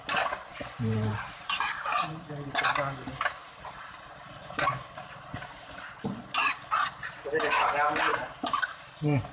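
Metal spatula scraping and clacking against a metal wok as minced chicken and offal are stirred and turned, in irregular strokes over a faint sizzle of frying.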